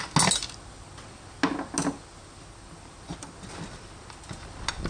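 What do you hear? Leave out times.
Clatter and knocks of an Ambiano egg cooker's metal heating plate and plastic housing being handled and pulled apart.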